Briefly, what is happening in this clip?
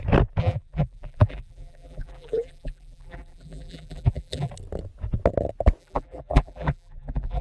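Shallow mountain stream running with a faint steady hiss.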